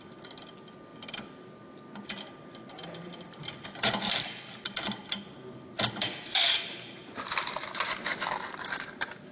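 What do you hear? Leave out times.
Hand tool working a freshly drilled hole in a roller ski's metal frame clamped in a vise.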